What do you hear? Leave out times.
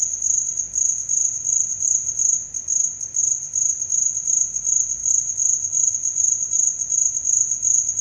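Male cricket singing by rubbing its raised forewings together: a continuous, rapidly pulsing, high-pitched trill.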